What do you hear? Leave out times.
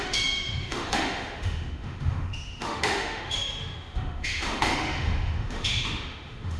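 A squash rally.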